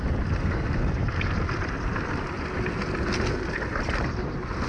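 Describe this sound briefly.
Mountain bike riding down a dirt trail: knobby tyres crunching over dirt, leaves and loose stones.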